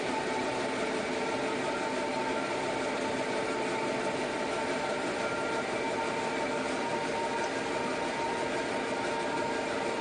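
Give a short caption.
Dry offset cup printing machine running steadily: a continuous mechanical hum with several steady tones over a haze of machine noise.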